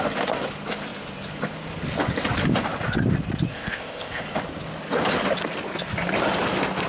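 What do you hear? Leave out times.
Pickup truck engine running steadily at low revs while crawling over jagged lava rock.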